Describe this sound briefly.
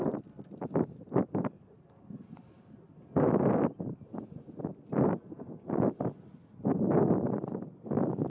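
Wind rushing and buffeting on a phone microphone that is moving along a road with a child's bicycle.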